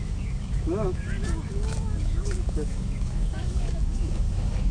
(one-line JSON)
{"title": "Family picking blueberries, Hockley, Texas - Chmielewski’s Blueberry Farm: Family", "date": "2012-05-29 11:49:00", "description": "Fun at Chmielewski’s Blueberry Farm's last pick of the season. Birds, buckets, kids, cicadas and other bugs, airplane traffic, ants, people talking..\nChurch Audio CA-14 omnis on sunglasses dangling around my neck (not so smart) > Tascam DR100 MK-2", "latitude": "30.04", "longitude": "-95.79", "altitude": "62", "timezone": "America/Chicago"}